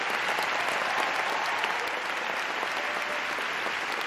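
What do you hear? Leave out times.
A concert hall audience applauding an orchestra with sustained, dense clapping.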